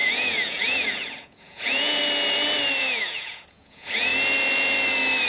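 DeWalt cordless drill pre-drilling pilot holes in old wood in three runs. In the first run the motor speed dips and rises three times; in the second and third it holds steady, then winds down as the trigger is let go.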